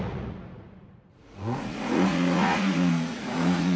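A sudden loud hit that dies away over about a second, then a sports car's engine revving, its pitch rising and falling twice.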